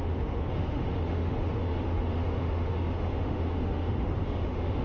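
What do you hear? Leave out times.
Yamaha 25 hp four-stroke outboard running steadily at speed under way, with the rush of water from the wake and wind on the microphone.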